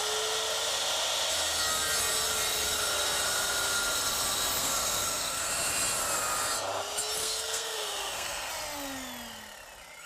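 Electric mitre saw cutting through a recycled plastic fence pale: the motor runs with the blade in the cut for about seven seconds, then the blade comes free and the motor winds down with a falling whine.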